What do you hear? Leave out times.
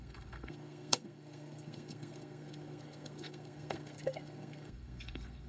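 A metal spoon lightly clicking and scraping against a ceramic bowl as sauce is spread over the food.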